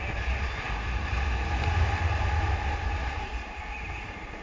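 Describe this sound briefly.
Steady rushing wind noise on an action camera's microphone during a tandem paraglider launch and climb.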